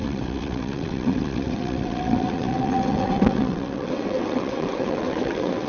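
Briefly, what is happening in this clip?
Street traffic with a tram passing on its rails: a steady mix of vehicle rumble and road noise.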